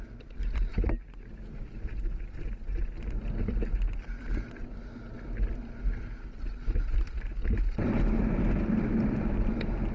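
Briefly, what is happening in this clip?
Mountain bike descending a dirt trail at speed.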